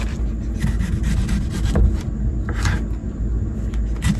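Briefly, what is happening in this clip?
Soft food-preparation sounds: crisp lettuce leaves rustling and crinkling, and a small knife cutting through a tomato against a wooden cutting board. Scattered light knocks and ticks.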